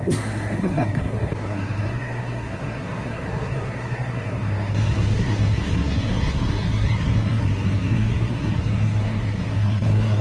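John Deere 8235R tractor engine running steadily with a low hum, heard from inside the cab. About four and a half seconds in it grows louder and rougher, and a single sharp click comes near the end.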